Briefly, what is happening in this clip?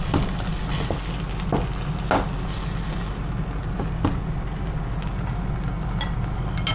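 Beaten eggs sizzling in an oiled nonstick frying pan while they are folded and rolled into a Japanese rolled omelette (tamagoyaki) with a spatula.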